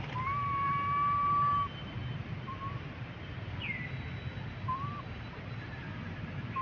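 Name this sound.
animal calls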